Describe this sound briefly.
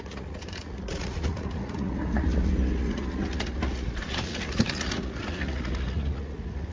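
Phone microphone rubbing and bumping as it is carried out of a car.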